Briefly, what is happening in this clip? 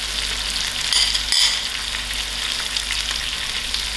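Chicken pieces frying in hot oil in a stainless steel pan, a steady sizzle, with a few short clinks of metal spoons as spice powders are added.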